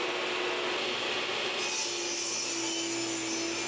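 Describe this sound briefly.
Table saw running and ripping plywood sheets lengthwise, a continuous loud cutting noise over the motor's steady hum.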